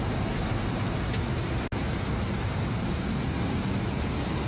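Sport motorcycle engine idling steadily under road traffic noise, with a brief dropout about two seconds in.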